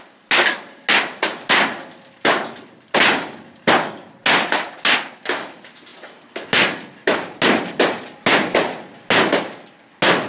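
Repeated blows on the thin corrugated sheet-metal panels of a blown-down metal shed, about twenty sharp clanging strikes at roughly two a second, each ringing briefly, with a short pause midway, as the shed is being knocked apart.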